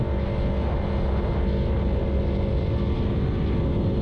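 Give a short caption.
Jetski-powered water car's engine running steadily, with a rushing noise under it.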